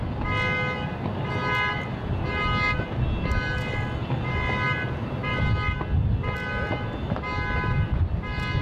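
Vehicle horns honking over and over in short blasts, about one or two a second, at slightly different pitches, over a steady low rumble with occasional thuds.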